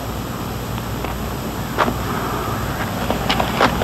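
Steady outdoor background noise on the soundtrack, with a single sharp knock about halfway through and a few more quick knocks near the end, like footfalls or hooves on packed dirt.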